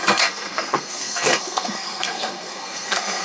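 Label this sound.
songbird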